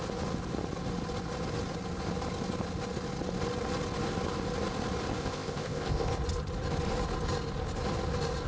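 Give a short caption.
Steady drone of a moving vehicle, road and engine noise with a constant hum.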